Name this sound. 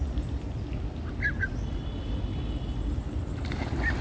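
duck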